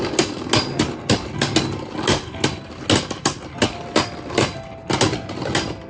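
Two Beyblade Burst spinning tops, Xiphoid Belial and Fafnir, colliding again and again in a plastic stadium: sharp, irregular clacks about three a second.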